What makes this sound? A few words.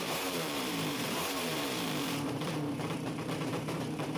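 motorcycle engine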